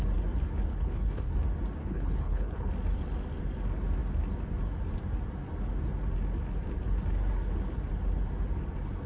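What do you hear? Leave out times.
Car driving along town streets, heard from inside the car: a steady low rumble of engine and road noise.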